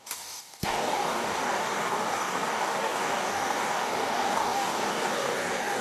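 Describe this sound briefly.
Handheld gas torch burning with a steady, loud hiss.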